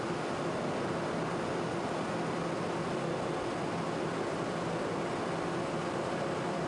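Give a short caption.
Steady, loud machinery noise of an automated production line processing electric-motor stators.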